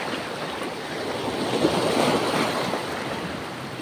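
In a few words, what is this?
ocean waves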